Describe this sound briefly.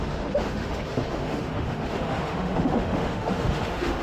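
Lake water lapping against shoreline rocks with wind on the microphone, and a few short light knocks and splashes.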